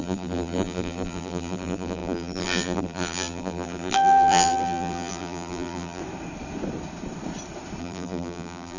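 Rock dumped from an electric rope shovel's dipper into a haul truck's steel bed, a dense clatter of falling, tumbling rock. About three and a half seconds in, a single sharp metallic clang rings on for about a second.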